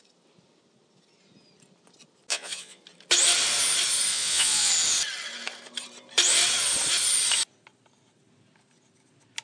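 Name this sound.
mortiser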